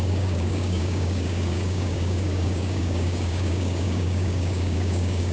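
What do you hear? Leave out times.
Motorboat engine running steadily underway with an even, deep drone, with water rushing past the hull.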